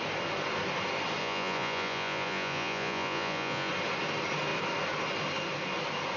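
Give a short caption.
Boeing 777 jet engines on final approach: a steady rushing noise with a high whine running through it.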